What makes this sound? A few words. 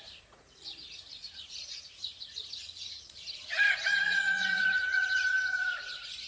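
rooster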